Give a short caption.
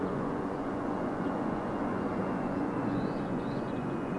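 Airbus A330-200 airliner with Pratt & Whitney turbofans passing on its landing approach.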